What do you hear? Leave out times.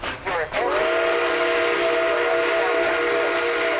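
Nickel Plate Road 765's steam whistle blowing a loud chord: one long blast, two short ones and a final long blast.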